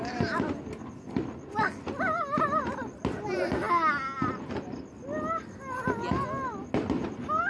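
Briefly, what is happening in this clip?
Aerial fireworks bursting: a string of sharp bangs and pops.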